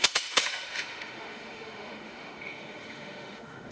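A ragged volley of flintlock muskets: three sharp reports in quick succession within about half a second, then a weaker fourth shot about a second in, each trailing off in a short echo.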